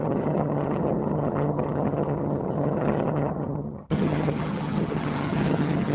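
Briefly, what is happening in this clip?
Wind buffeting the microphone over the rush of sea water aboard a sailing yacht under way.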